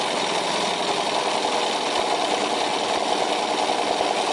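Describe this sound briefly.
Sewing machine stitching hoop-guided free-motion embroidery, running in spells.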